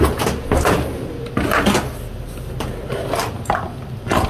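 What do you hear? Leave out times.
Footsteps scuffing and crunching on a debris-strewn floor, irregular and fairly quiet.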